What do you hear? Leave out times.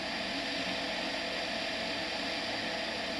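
Tetras ultralight aircraft's engine and propeller running steadily in flight.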